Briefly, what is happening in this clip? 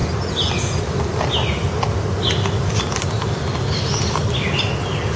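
Honeybees buzzing as a low, steady hum during a package installation, with birds chirping in runs of short falling notes.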